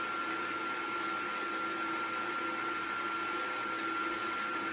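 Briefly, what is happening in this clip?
Milling machine spindle running steadily, with a constant high whine, while a chamfering bit is fed slowly down into the lug hole of a cast aluminum wheel, cutting a small chamfer.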